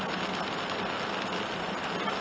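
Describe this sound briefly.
Steady tyre and rain noise heard inside a kei one-box van driving on a wet road in the rain, over a low steady drone.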